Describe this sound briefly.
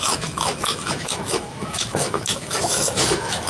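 Close-miked crunchy bites and chewing of raw salad vegetables: a rapid, irregular run of sharp crunches.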